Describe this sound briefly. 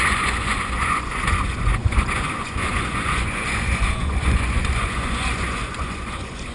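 River water rushing and splashing around a whitewater kayak on a swollen river, with paddle strokes and wind buffeting the microphone.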